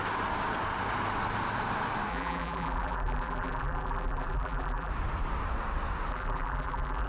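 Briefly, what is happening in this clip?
Tram running along its track, heard from on board.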